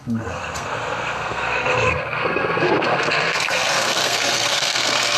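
A 12-volt DC solar water pump starting up and pumping. A rush of water begins suddenly and grows steadily louder as the water jets from the outlet pipe. A steady motor whine joins about three and a half seconds in, rising slightly in pitch.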